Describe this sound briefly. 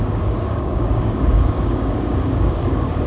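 Car driving along an asphalt road, heard from inside the cabin: a steady low rumble of engine and tyre noise.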